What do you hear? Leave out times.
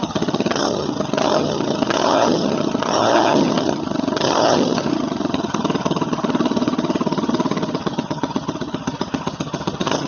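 Hot-rodded 5 hp Briggs & Stratton single-cylinder flathead engine, bored 30 over with the muffler removed, running through an open straight pipe and revved by hand at the carburettor.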